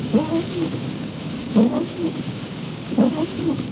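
Windscreen wipers sweeping a rain-soaked windscreen, three passes about a second and a half apart, each with a thump and a rubbery squeak that rises and falls. Under them is a steady hiss of heavy rain and wet road noise inside the car.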